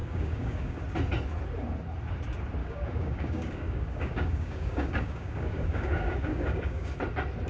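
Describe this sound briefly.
Kintetsu train running, heard from inside on the front deck behind the driver: a steady rumble of wheels on rail.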